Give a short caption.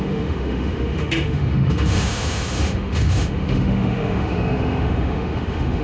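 Low rumble of a Hankyu electric train moving slowly along the adjacent track.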